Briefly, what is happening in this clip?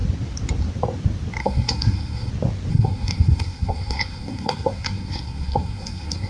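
Irregular faint clicks and rustles of hands working a caught pike free from a wire-framed mesh net and fishing line, over a low rumble of handling noise.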